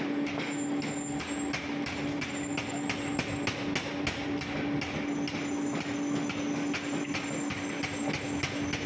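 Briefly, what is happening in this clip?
Belt-driven mechanical power hammer forging red-hot steel: rapid, regular hammer blows on the workpiece over a steady machine hum.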